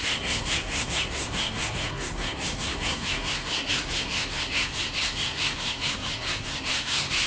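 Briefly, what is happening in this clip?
Sandpaper on a hand pad rubbed over a wooden stool seat in rapid back-and-forth strokes, to sand off pencil lines.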